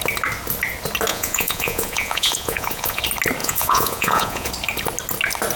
Montagnole, France - Small stream
A very small stream is flowing into the underground cement mine.